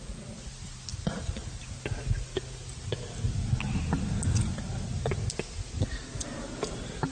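Close-miked ASMR trigger sounds: irregular sharp clicks and ticks, a couple a second, over a low rumbling noise.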